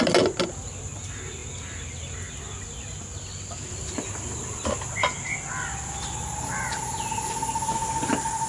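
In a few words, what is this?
pouring water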